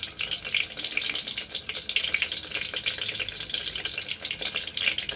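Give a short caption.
Sausages frying in hot oil in a lidded pan: a steady, dense sizzle with many small crackling pops.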